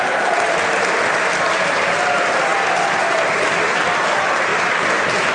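Members of Parliament applauding, a steady wash of clapping that follows the Prime Minister's answer.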